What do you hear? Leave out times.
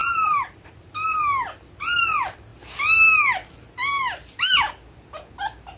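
Two-week-old kittens mewing.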